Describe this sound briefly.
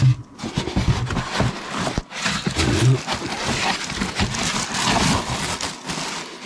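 Cardboard box flaps and moulded pulp packing trays scraping, rubbing and knocking as they are pulled out of a shipping box, with irregular scuffs and thumps throughout.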